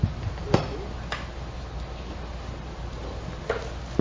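Handling noise from a handheld microphone being switched on and passed over: a few sharp knocks and clicks, the loudest about three-quarters of a second in, over a steady low hum.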